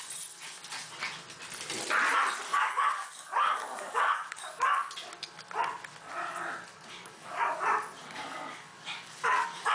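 Small dogs barking and yipping in short, excited bursts, starting about one and a half seconds in and repeating every half second to a second, as they hunt a mouse.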